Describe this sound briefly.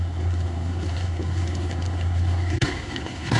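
A blade chopping into a bamboo stalk.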